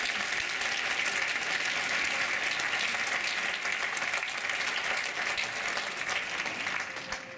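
Audience applauding, a dense, steady clapping that thins a little near the end.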